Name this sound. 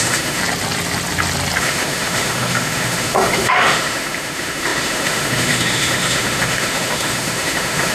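rooster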